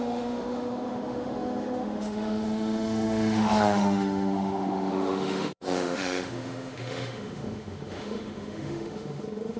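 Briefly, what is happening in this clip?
Motor vehicle engines passing on a road, running steadily.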